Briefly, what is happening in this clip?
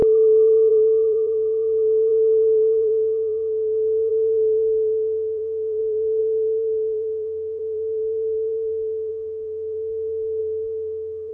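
A 6-inch crystal singing bowl tuned to A (a Crystal Tones ULF Soft Gong) rings out after being struck, one clear tone slowly fading away.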